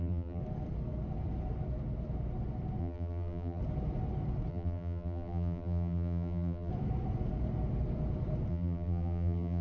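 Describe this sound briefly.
Steady drone of a semi truck's engine and tyres inside the cab, cruising at highway speed with a low, even rumble.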